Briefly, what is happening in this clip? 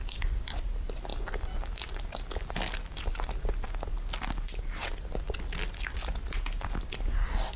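Close-miked eating sounds of soft taro-paste crepe cake with cream: wet chewing, lip smacks and many short mouth clicks throughout, with a few louder smacks.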